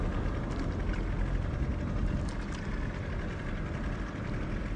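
Small outrigger boat's engine running steadily while the boat is underway.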